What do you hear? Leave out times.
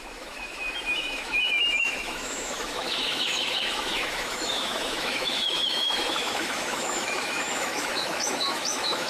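Wild birds calling and chirping over a steady outdoor hiss, with runs of quick repeated notes.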